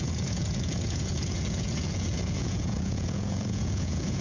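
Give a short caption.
Many heavy touring motorcycle engines idling together in a column that creeps slowly forward: a steady, loud, low engine sound with no breaks.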